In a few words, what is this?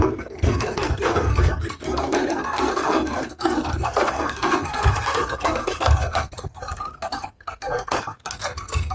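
rain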